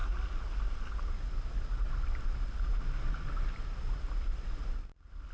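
Wind buffeting the microphone over water splashing and lapping against the hull of a canoe paddled through choppy lake water. The sound drops out briefly about four and a half seconds in.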